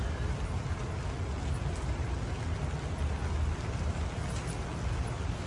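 Steady rain, with a heavy low rumble under it.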